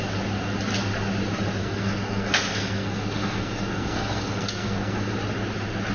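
Steady hum of meat-processing plant machinery, with a low drone, and a few sharp knocks about one to two seconds apart.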